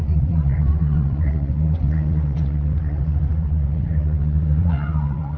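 A motor vehicle engine running steadily close by, a low rumble that fades out shortly before the end, with faint voices of passers-by over it.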